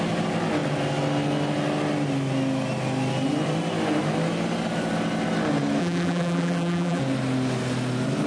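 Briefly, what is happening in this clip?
Dodge Ram pickup's diesel engine held at high revs through a long burnout, its rear tyres spinning on the pavement. The engine note dips and climbs back a few times but never drops to idle.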